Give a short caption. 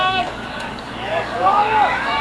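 Shouts and calls from people at a lacrosse game.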